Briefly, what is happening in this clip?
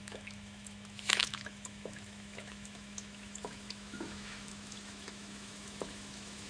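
Churro dough sticks deep-frying in hot oil in a pan.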